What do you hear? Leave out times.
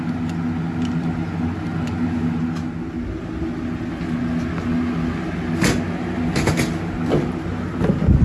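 Riding mower engine running steadily at idle.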